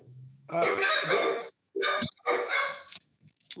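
A dog barking in several loud bursts through a meeting participant's unmuted microphone on a video call.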